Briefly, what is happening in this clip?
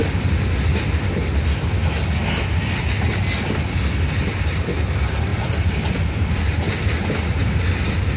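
Green-and-red passenger coaches of a train rolling slowly past on the rails: a steady low rumble of wheels on track with scattered faint clicks.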